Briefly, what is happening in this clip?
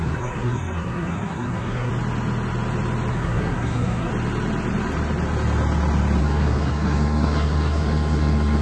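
Terex TLB890PS backhoe loader's diesel engine running and being throttled up and down while the loader arm is worked and the machine moves off, its note stepping up and down a few times.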